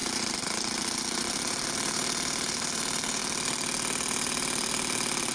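Toyan FS-S100 single-cylinder four-stroke overhead-cam glow engine running steadily at idle.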